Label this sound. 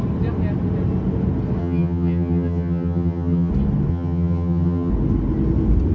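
airliner engine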